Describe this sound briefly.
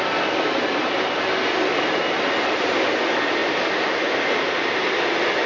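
Diesel-hauled freight train of loaded flat wagons rolling past at speed: a steady rushing and rattling of wheels on rail.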